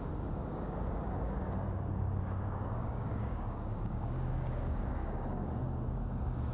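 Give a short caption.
Street traffic noise.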